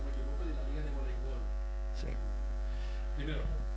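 Steady electrical mains hum in the microphone and sound system, with faint, indistinct voices beneath it.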